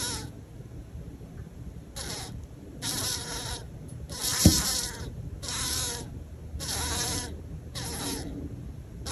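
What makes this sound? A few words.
fly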